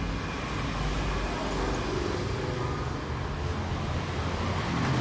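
Steady road traffic noise, with a vehicle passing louder about four and a half seconds in.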